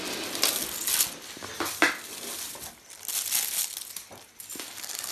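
Fabric of a pop-up play tunnel crinkling and rustling as a baby crawls through it, with a few brief knocks.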